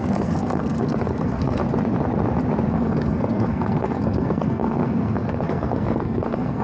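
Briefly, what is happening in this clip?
Rain pattering steadily on the tent, with oil sizzling in a small frying pan as an egg fries.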